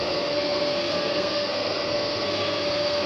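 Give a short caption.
Hotpoint front-loading washing machine tumbling a load of laundry in its first rinse: a steady motor hum and drum noise with a constant whine running through it.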